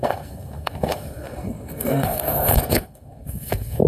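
Footsteps on a gravel dirt trail, a few scattered steps at first, then handling noise of the camera phone being picked up, with two loud sharp knocks a little before the end.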